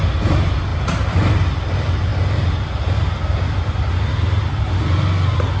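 Yamaha R15 V3's single-cylinder 155 cc engine idling steadily, a low, evenly pulsing rumble.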